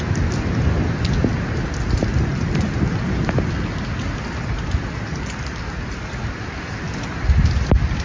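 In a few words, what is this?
thunderstorm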